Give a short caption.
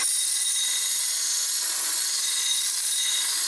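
Angle grinder with an abrasive disc grinding square steel tube.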